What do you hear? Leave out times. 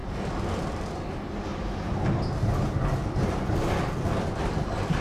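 Tram running on its rails, heard from inside the passenger car: a steady low rumble of wheels and running gear with some light clatter over the track.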